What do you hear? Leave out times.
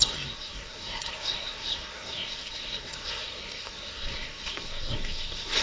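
Small birds chirping and singing in the background.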